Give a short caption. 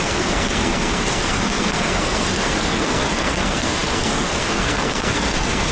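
Steady rain falling: an even hiss with scattered louder drops ticking through it.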